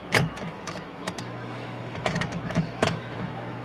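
Clicks and clacks of a thrill ride's restraints, the metal lap bar and harness buckles, being fastened by hand, with the sharpest click about a third of a second in. A low steady hum comes in about one and a half seconds in.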